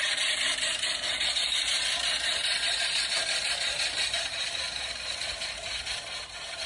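Manual push reel mower cutting grass: the spinning cutting reel makes a rapid, even clicking whir that grows steadily fainter as the mower is pushed away.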